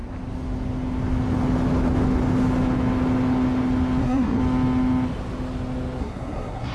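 A foghorn sounding one long, steady blast over low wind noise; it stops about five seconds in and dies away. Near the end the hiss of waves washing on a shore comes in.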